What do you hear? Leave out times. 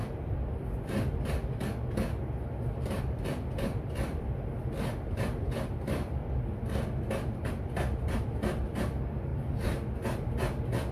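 Fresh coconut meat being grated: a half coconut scraped by hand against a serrated grater blade.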